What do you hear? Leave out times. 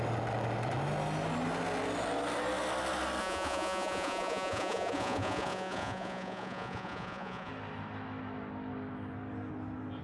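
Turbocharged drag radial race cars holding high revs at the starting line.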